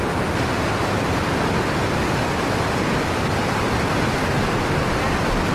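Steady rush of a small waterfall, whitewater spilling over granite ledges.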